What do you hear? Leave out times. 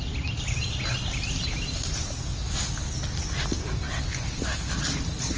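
Shiba Inu rolling and rubbing on a dirt trail: scattered rustles and scrapes of its body against dirt and dry leaves, over a steady low rumble.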